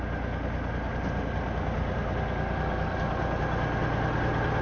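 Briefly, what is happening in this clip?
1996 Ford L9000 log truck's diesel engine idling steadily.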